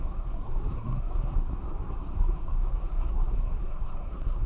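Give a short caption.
A car driving along a city avenue, heard from inside the cabin: a steady low engine and road rumble, with a few faint ticks.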